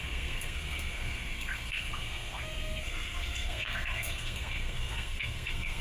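Whole cumin seeds and dried red chillies sizzling in hot mustard oil as a tempering, a steady faint hiss with irregular small pops and crackles, the loudest about three and a half seconds in.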